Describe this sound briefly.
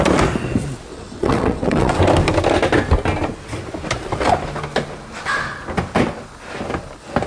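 Chrysler 200's plastic front bumper cover being worked loose and pulled off the car.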